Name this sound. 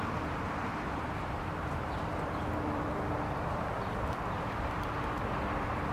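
background rumble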